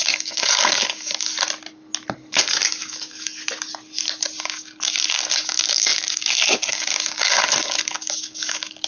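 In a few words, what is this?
card pack wrapper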